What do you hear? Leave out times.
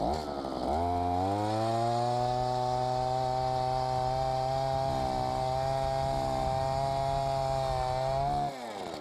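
Eskimo Stingray S33 ice auger's small two-stroke gas engine running with the auger out of the ice. Its pitch wavers up and down unevenly for over half the time.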